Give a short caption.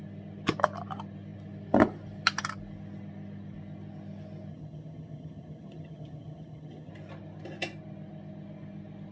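Microwave oven: a couple of knocks, a quick run of keypad beeps.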